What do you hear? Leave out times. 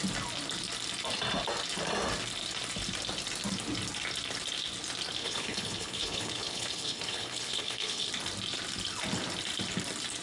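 Birria taco frying in grease in a nonstick skillet.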